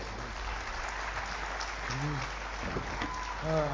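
Theatre audience applauding steadily as a scene ends, with a couple of faint spoken words under it.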